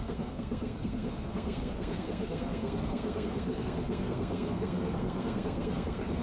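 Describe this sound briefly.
Steam-hauled heritage train running, heard from an open carriage window.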